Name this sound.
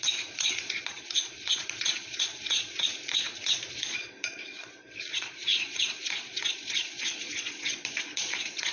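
spoon stirring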